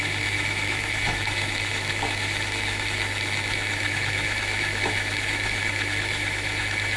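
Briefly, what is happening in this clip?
Steady low hum with an even hiss from the small motor of a rotating LED display base turning a glass crystal.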